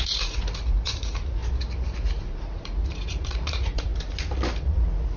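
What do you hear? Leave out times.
Scattered small clicks and scrapes as a panel component is pushed and worked against a hole cut in the enclosure box, a hole a little too small for it.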